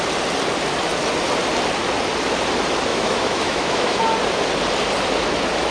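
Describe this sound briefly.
Steady rushing noise with no pitch or rhythm, even throughout.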